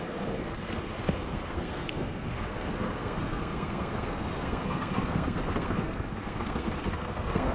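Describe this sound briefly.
Wind rushing over an action camera's microphone as an electric mountain bike rolls fast down a dirt and gravel trail.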